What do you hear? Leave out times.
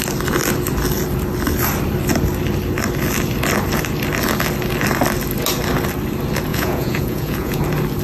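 Hot water pouring in a thin stream from a gooseneck kettle onto fresh coffee grounds in a ceramic cupping bowl, faint, with scattered small crackles and ticks.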